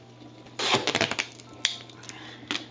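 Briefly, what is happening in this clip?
Duct tape being pulled off the roll and wound around a person's wrists.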